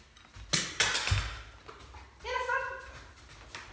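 Loud scuffling and rustling for about a second, then a short high-pitched whine from a German Shepherd about two and a half seconds in.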